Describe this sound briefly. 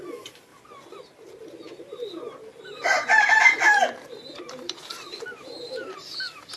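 Pigeons cooing steadily.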